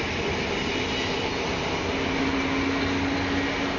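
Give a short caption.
Two coupled PESA SA132 diesel railcars pulling out of the station and passing close by, their diesel engines running under load with the rumble of wheels on the rails.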